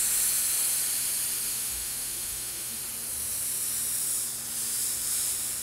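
Steam hissing steadily from a wet towel pressed under a hot clothes iron, driven into a dent in a wooden rifle stock to swell the crushed wood fibers back up.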